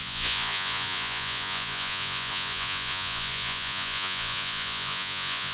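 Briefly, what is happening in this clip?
Ground-beef Salisbury steak patties sizzling in butter in a hot skillet as they sear.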